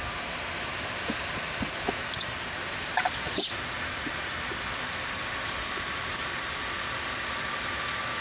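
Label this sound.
computer mouse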